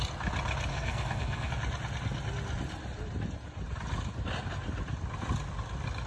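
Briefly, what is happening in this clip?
Heavy engines of a tractor and a dump truck running steadily with a low rumble, as the truck tips its load of soil.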